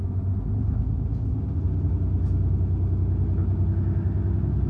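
City bus engine heard from inside the cabin, a steady low rumble that grows louder over the first second as the bus moves off, then holds.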